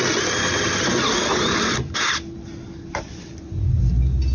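Milwaukee cordless drill with a quarter-inch bit enlarging pilot holes in the van's underbody sheet metal. It runs for about two seconds, then one more short burst and a click. Near the end a low engine rumble comes in.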